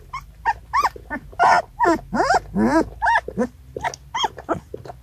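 Young puppy whining and squealing in a quick run of short, high calls that arch up and down in pitch. The calls are loudest in the middle and trail off into a few softer, lower whimpers near the end.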